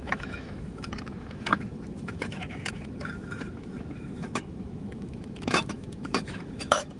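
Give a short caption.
Scattered small clinks, knocks and rattles of a Toaks titanium cook pot, its lid and a plastic gas-canister stand being taken out of a mesh stuff sack and handled, over a low steady background rumble.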